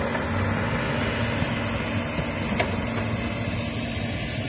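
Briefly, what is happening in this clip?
Komatsu PC200 hydraulic excavator's diesel engine running steadily.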